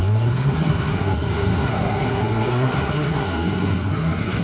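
Engines of several compact demolition-derby cars running and revving together, their pitches rising and falling over a steady low rumble.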